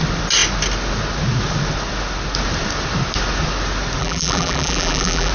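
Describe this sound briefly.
Small hard-plastic toy parts clicking and tapping together as a Kinder Surprise wolf figurine is put together by hand. A handful of sharp separate clicks.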